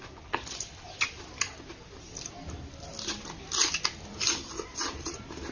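A person eating with his fingers, chewing close to the microphone: soft, scattered mouth clicks and lip smacks.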